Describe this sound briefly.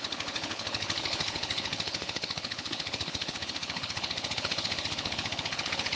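Stationary diesel engine running a water-lift pump with a rapid, even beat, and water gushing from the outlet pipe into a tank of water with a steady splashing rush.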